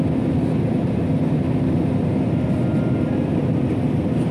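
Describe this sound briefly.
Steady cabin roar inside a Boeing 737 descending on approach to land: jet engines and airflow heard from a window seat beside the engine, a low, even noise with a steady hum running through it.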